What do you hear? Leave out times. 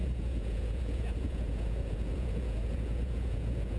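Tow truck's engine idling steadily, a constant low hum.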